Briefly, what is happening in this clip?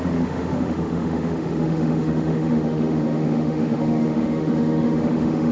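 Car engine heard from inside the cabin while driving.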